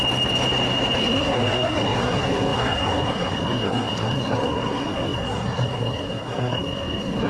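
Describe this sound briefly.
A train crossing slowly over a level crossing, with a steady high-pitched wheel squeal over a low engine hum and rumble.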